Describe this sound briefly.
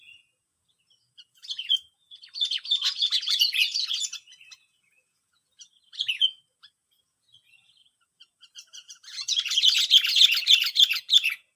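A sooty-headed bulbul (kutilang) lure bird calling.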